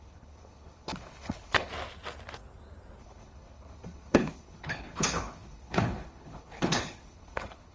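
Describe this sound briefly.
Leather-workshop handling sounds: sheets of stiff leather rustling and being laid down, and tools and dies clacking on hard work surfaces. The sounds come as scattered taps and knocks gathered in three clusters, with quieter rustling between.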